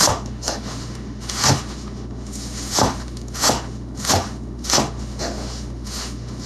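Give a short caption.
Large kitchen knife chopping green onion tops on a wooden cutting board.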